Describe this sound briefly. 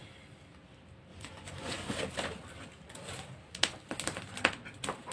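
Firewood in a wood-fired clay stove, knocking and clattering now and then as the burning sticks are pushed further into the fire.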